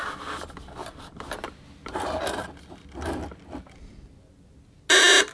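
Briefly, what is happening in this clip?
Metal handling sounds from a 1950s tin-can Electric Jack Straws toy: the perforated tin lid clinks and scrapes as it is fitted onto the can.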